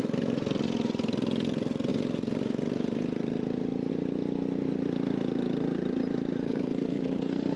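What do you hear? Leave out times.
Go-kart engine running hard right behind the driver, its pitch rising and falling again and again as the throttle is opened and eased through the laps.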